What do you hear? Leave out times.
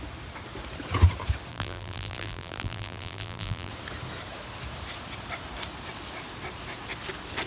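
Dogs moving about close by on grass.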